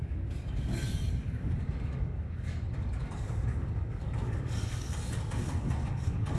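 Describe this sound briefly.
Freight flatcars rolling past close by: a steady low rumble of steel wheels on rail, with irregular clacks throughout.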